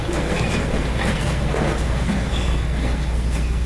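Many people's footsteps on a hollow wooden stage floor: scattered, irregular faint knocks as a group walks across, over a low steady hum.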